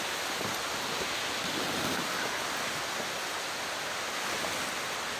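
A steady, even rushing hiss with no breaks or gusts.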